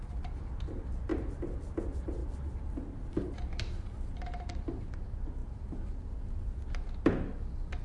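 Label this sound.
paint roller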